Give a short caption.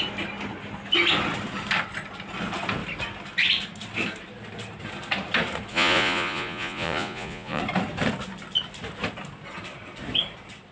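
Caged canaries, Gloster canaries among them, fluttering and hopping about their perches, giving irregular wing flaps and knocks with short chirps now and then. A faint steady low hum lies underneath.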